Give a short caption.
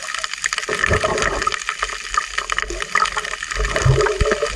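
Sea water splashing and gurgling close to the microphone, in uneven surges.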